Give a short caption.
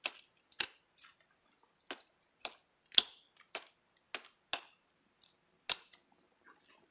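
A Condor Bushlore knife chopping small twigs off a wooden ridgepole: about ten sharp knocks at an uneven pace.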